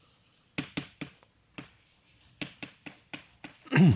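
Chalk writing on a blackboard: a scattered series of faint, short taps and clicks as the chalk strikes and strokes the board. Right at the end comes a brief, louder voice sound that falls in pitch.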